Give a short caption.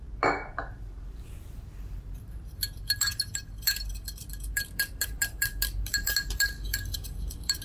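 Spoon stirring in a small glass bowl.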